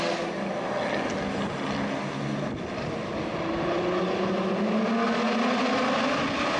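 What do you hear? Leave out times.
Formula Yas 3000 race car's engine running hard.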